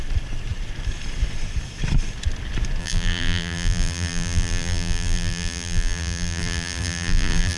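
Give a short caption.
Mountain bike descending a rough dirt trail at speed: a constant uneven rumble of tyres and bike over the ground, with frequent rattles and knocks over bumps.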